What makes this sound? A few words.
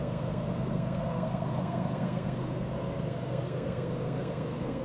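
diesel locomotive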